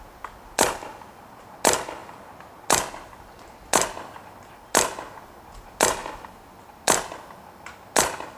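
Smart Parts Shocker paintball marker with a TechT Enertia bolt firing eight single shots, evenly spaced about one a second, each a sharp pop with a short fading tail.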